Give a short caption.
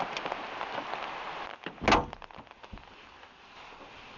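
Steady rain.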